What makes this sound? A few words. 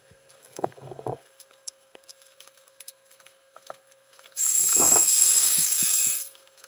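electric tool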